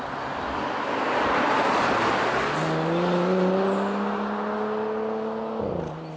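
Porsche Macan S's 3.0-litre V6 accelerating over a broad rushing noise, its note climbing steadily, then falling away sharply near the end.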